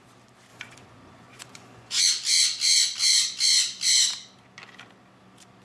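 Sun conure screeching: about six harsh, loud screeches in quick succession, roughly three a second, starting about two seconds in.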